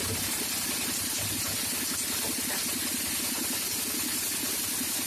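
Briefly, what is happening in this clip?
Coal crusher running steadily.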